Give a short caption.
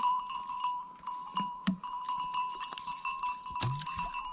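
Bells on a flock of sheep and goats ringing steadily as the animals move, with scattered sharp clinks.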